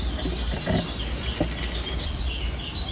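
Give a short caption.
Sparse clicks and clinks of a ratchet and 17 mm socket loosening the oil strainer screen cap on a Honda PCX scooter's engine case. Faint short high chirps are scattered throughout, over a low steady hum.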